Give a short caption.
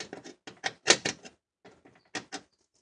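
Hand ratchet clicking in irregular bursts with short pauses, as fasteners are backed out of a metal splash shield under the car.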